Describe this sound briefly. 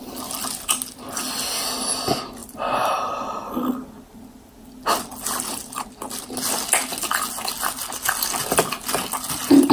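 Close-up eating sounds of a seafood boil being chewed: small wet mouth clicks and smacks with an occasional crunch, over a faint steady hum.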